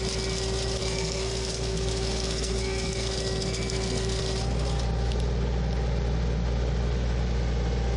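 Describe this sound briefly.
Caterpillar 301 mini excavator's diesel engine and hydraulics running steadily while its hedge-trimmer attachment works.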